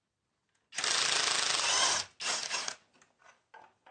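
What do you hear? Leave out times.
Kobalt 24V cordless impact wrench hammering on the steering-arm nuts of a Ford 8N's front axle in about five short bursts.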